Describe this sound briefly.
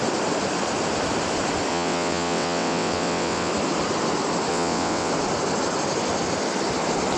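Shallow river water running over stones, a steady even rushing.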